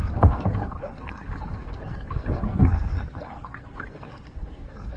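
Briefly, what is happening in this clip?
Paddle strokes dipping and splashing in calm water beside a small boat's hull, with a few sharp knocks against the hull.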